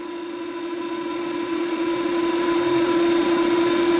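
Table saw with a metal-cutting blade running with a steady whine, growing louder over the first few seconds and then holding steady.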